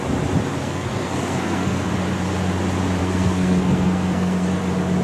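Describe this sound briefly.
ATR 72 turboprop airliner climbing out overhead: its propellers and engines give a steady low drone over a broad rushing noise.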